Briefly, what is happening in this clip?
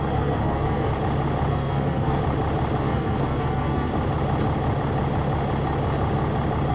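Caterpillar C9 ACERT diesel engine of a Neoplan AN459 articulated transit bus idling with a steady, even hum, heard from inside the bus cabin.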